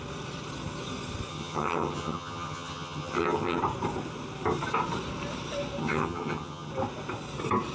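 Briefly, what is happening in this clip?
Matador Shantui crawler excavator's diesel engine running steadily as it digs wet earth, with many sharp clanks and knocks from the bucket and boom linkage.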